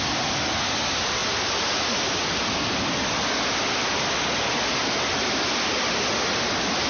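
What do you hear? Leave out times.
Fast white water from a waterfall pouring and splashing over boulders close by, an even, unbroken rush.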